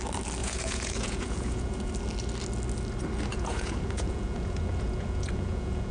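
A man biting into a toasted grilled-chicken panini near the start, then chewing it, with small crackles of the toasted bread. The sound is picked up close to the mouth by a headset microphone.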